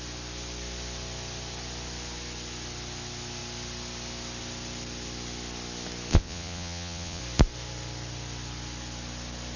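Steady electrical mains hum with faint hiss on the otherwise empty soundtrack of an old videotape, broken by two sharp clicks a little over a second apart, a bit past halfway.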